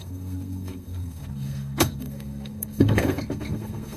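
Sharp metallic clunks and knocks as someone climbs into the cab of an LMTV military truck: one about two seconds in, and a louder clunk with a brief rattle about three seconds in. Under them runs a steady low hum.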